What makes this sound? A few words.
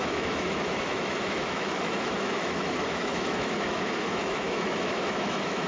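freight train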